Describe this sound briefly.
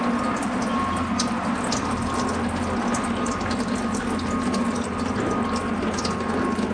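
Ratchet wrench clicking in quick, irregular runs as M6 bolts are turned to jack the water pump out of the BMW Z3's straight-six, over a steady low hum of shop machinery.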